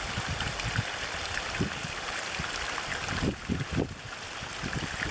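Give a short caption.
Small stream of water pouring over a rocky bank into a shallow pool, running steadily with a constant rush and many small splashes.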